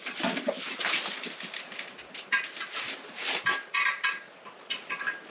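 Light clinks and taps of a toilet tank's metal bolts, washers and porcelain being handled while the tank is fitted to the bowl, coming at irregular intervals, a few of them with a brief ring.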